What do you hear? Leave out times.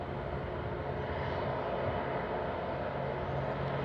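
TasRail TR-class diesel-electric locomotives working hard up a grade, unseen. It is a steady low engine drone that slowly grows louder as the train approaches.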